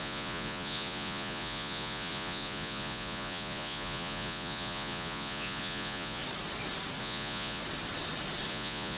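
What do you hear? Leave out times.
Steady mechanical running of a tortilla production line: gear motors, rollers and conveyor belts, with short high-pitched squeaks and a few light clicks scattered through.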